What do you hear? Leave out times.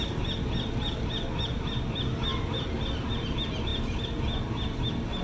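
A small animal chirping.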